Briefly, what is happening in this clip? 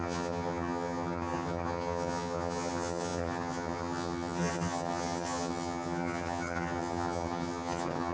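Inside a Yahiko Line train running at speed: a steady rumble from the running gear, with the wheels clicking over rail joints again and again.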